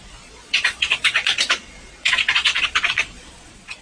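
Typing on a computer keyboard: two quick runs of keystrokes, each about a second long, then a single key press near the end as a command is entered.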